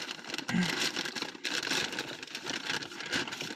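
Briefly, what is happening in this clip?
Irregular rustling and scraping as a bag and the packaged items in it are handled and pulled about.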